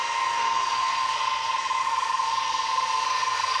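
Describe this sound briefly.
Ilyushin Il-76MD's four turbofan engines running at taxi power as the freighter rolls past: a steady high whine over a rushing hiss.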